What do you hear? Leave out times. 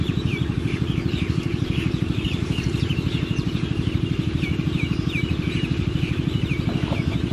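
An engine running steadily with a fast, even pulse, while small birds chirp over it.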